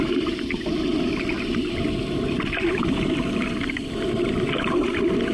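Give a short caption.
Muffled underwater sound picked up by a submerged camera.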